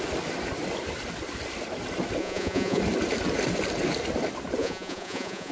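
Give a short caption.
Sea water washing and trickling over shore rocks, with wind buffeting the microphone.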